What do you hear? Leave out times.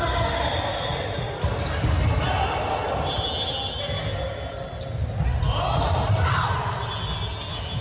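Indoor volleyball being played in a gym: the ball being hit and players' feet thudding on the hardwood court, with players shouting calls now and then, all echoing in the large hall.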